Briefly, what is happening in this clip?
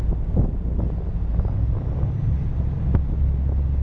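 Low, steady engine drone of a river tour boat under way, with wind buffeting the microphone on the open deck.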